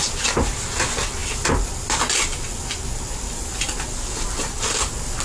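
Clicks and rustles of a CD and its packaging being handled, with a few sharper clicks, the loudest about two seconds in.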